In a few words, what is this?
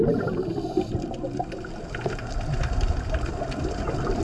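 scuba bubbles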